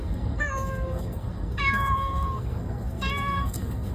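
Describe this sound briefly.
Domestic cat meowing repeatedly.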